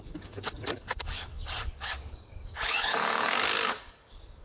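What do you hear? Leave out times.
Cordless drill driving 2.5-inch #10 self-tapping screws into pressure-treated pine decking boards: a long run of rapid clicking.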